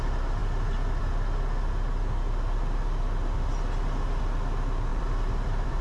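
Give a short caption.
Cessna 172's engine and propeller running in a steady, loud drone, heard inside the cabin, as the plane descends on final approach to landing.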